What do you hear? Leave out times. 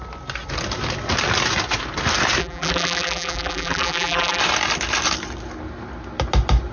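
Wooden chopsticks clicking and scraping against a saucepan while dough flakes and fish cake are moved about in hot broth.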